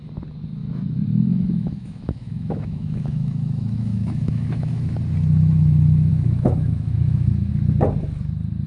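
Scion xB's four-cylinder engine running at low revs as the car creeps forward, heard through a factory exhaust with the muffler replaced by a straight delete pipe: a steady low exhaust drone that swells with light throttle a few times.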